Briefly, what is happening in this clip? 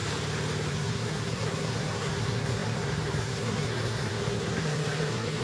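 Tow boat's engine running steadily under way, a constant low drone, over a steady rush of water from the wake.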